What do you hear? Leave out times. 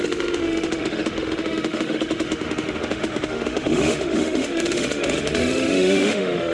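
Kawasaki dirt bike's engine running at speed under the rider, its revs climbing and dropping again and again as it accelerates and eases off.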